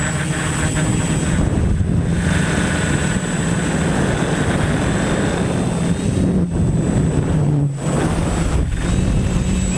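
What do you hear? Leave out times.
Multirotor drone's propellers and motors running in flight: a steady, loud buzzing hum whose pitch wavers slightly as the motor speeds change, with a thin high whine.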